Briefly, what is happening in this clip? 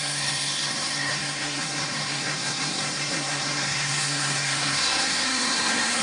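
Turbocharged diesel engine of an International Harvester 1466 pulling tractor revving up hard.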